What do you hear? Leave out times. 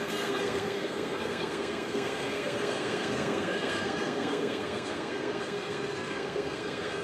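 Freight train tank cars rolling past at trackside.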